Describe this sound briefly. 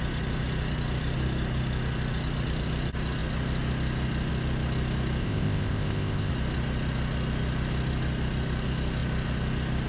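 An engine running steadily at one constant speed, with no change in pitch or level.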